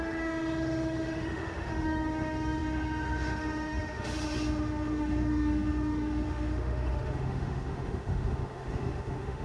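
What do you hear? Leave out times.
Diesel tipper trucks running.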